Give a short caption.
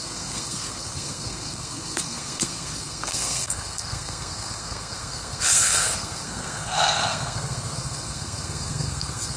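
Insects chirping steadily in a high, fast pulsing rhythm, with scattered faint rustles and knocks.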